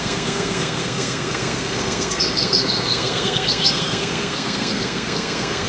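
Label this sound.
bird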